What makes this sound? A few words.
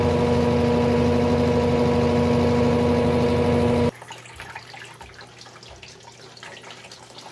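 washing machine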